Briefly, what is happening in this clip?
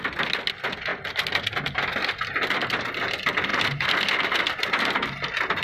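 Hail and heavy rain pelting a car's roof and glass, heard from inside the cabin as a dense, continuous rattle of countless small hits.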